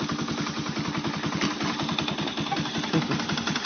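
2011 Polaris Sportsman 500's single-cylinder four-stroke engine idling steadily with rapid, even pulses, its exposed CVT clutches and belt spinning. The owner says the clutch is making a slight squeak.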